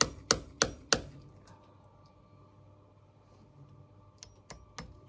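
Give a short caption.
Hammer driving a galvanized fencing staple into a hard oak beam.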